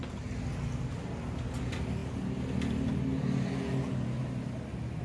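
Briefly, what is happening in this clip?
Steady low rumble of a busy open-air food stall, with a few sharp clinks of metal ladles and pots scattered through it.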